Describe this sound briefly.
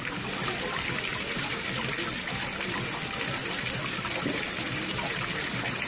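Running water flowing steadily, a continuous gush with many small trickling splashes.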